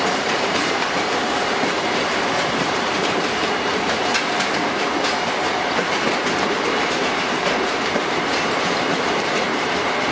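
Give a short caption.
Passenger coaches of a departing train rolling past at low speed.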